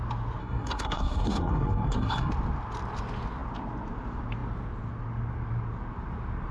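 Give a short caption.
Sharp clicks and scrapes as meter test probes and a sheet-metal electrical disconnect box are handled, over a steady low hum.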